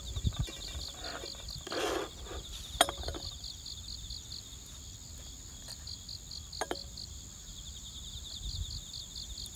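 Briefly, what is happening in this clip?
Insects chirping steadily in a fast, even pulsing rhythm.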